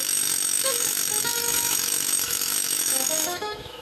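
Pneumatic air hammer drilling a wedge hole into basalt: a steady, high, dense chatter that cuts off about three and a half seconds in.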